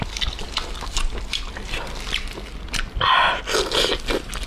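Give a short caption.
Close-miked sounds of peeling and eating raw soy-marinated prawns: shells crunching and scraping under gloved fingers, with wet biting and chewing and many small sharp clicks throughout.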